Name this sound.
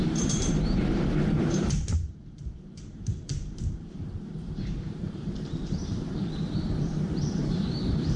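crow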